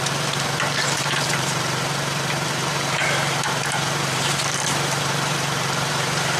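A handful of short, scattered clinks of a socket wrench being handled and fitted at the front hub and suspension, over a steady low hum.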